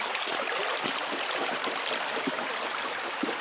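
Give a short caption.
Shallow creek running over gravel and stones, a steady rushing.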